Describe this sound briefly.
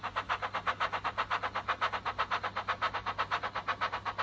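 DCC sound decoder in a Bachmann Baldwin narrow-gauge model locomotive playing steam sounds recorded from the Ffestiniog Railway's locomotive Prince.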